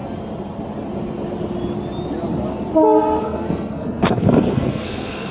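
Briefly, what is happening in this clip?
Indian Railways passenger coach running slowly on the rails with steady wheel and track noise.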